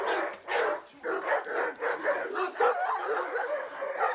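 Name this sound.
dog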